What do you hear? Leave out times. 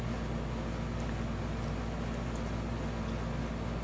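Steady low room hum with a few faint steady tones, unchanging in level.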